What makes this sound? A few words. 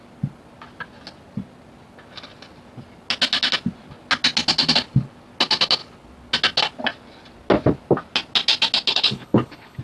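mallet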